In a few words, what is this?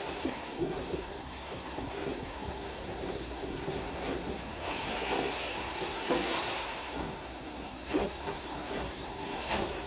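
steam train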